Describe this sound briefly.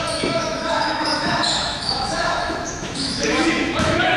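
A basketball being dribbled and bounced on a hardwood gym floor during play, with players and coaches calling out indistinctly throughout. Everything echoes in the large hall.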